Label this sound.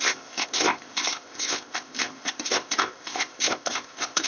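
spoon stirring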